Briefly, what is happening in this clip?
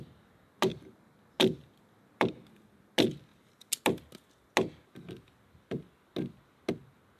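Broad-bladed axe chopping into a peeled log while cutting a notch.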